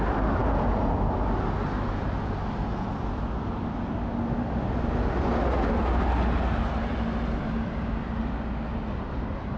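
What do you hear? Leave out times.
Cars passing one after another on the bridge roadway, each swelling and fading as its tyre and engine noise goes by.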